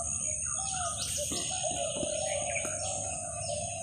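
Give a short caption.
Garden birds chirping and calling over a steady high insect drone, with a lower call repeated over and over.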